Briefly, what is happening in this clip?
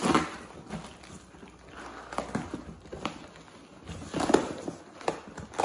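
Cardboard packaging being handled and pulled apart by hand: irregular rustling and scraping of cardboard with scattered knocks of the box.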